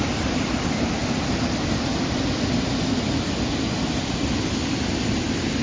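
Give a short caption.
Steady roar of rushing water from the wide, low cascade of the Manavgat River waterfall, heaviest in the low range.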